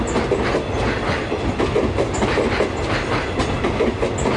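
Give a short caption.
Electric suburban passenger train passing close by, its wheels clattering with sharp clicks over rail joints and pointwork.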